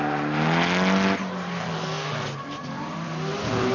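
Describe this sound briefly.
Drift cars sliding sideways under full wheelspin: engines revving hard with the pitch wavering as the throttle is worked, over the steady screech of spinning tyres.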